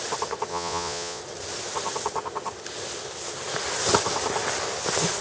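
Footsteps crunching through deep snow, growing stronger from about three and a half seconds in. Earlier there are three short bursts of a fast, even rattling, each under a second long.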